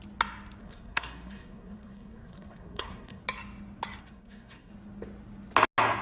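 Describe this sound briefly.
Wooden spoon knocking and scraping against a ceramic bowl as chicken filling is scraped out onto dough.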